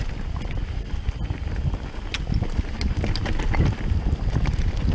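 Mountain bike rattling and clattering down a rough, rocky singletrack: a steady low rumble of tyres on dirt and stones with many irregular knocks and clicks from the bike, and some wind on the microphone.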